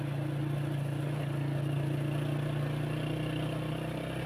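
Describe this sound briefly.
Motorcycle engine running as it rides along, its steady note shifting a little in pitch and level.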